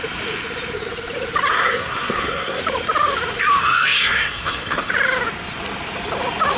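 Black grouse lekking: the males' low, rhythmic bubbling coo runs underneath, broken by repeated loud hissing sneeze calls, the strongest about three and a half seconds in and again near the end.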